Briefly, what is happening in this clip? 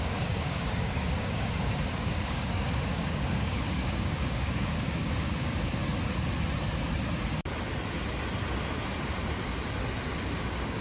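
Gooseberry Falls and the Gooseberry River's rapids, swollen with spring runoff, rushing loud and steady over the rock ledges.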